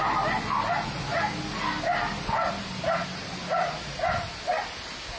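A dog barking repeatedly, about a dozen short barks roughly two a second, stopping about four and a half seconds in, over a low steady hum.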